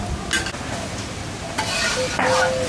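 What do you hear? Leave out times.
Metal spatula scraping and clanking against a metal karahi (wok) while stirring food that sizzles lightly as it fries.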